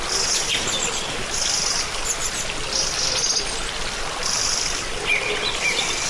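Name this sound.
pouring liquid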